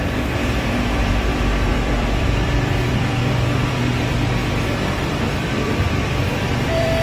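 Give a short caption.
Steady hum inside a stationary Kawasaki-Nippon Sharyo C751B MRT train car, from its air conditioning and onboard equipment while the doors stand open.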